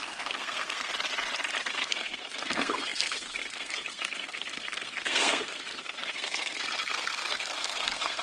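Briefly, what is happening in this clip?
Heavy rain falling, a dense steady rushing hiss.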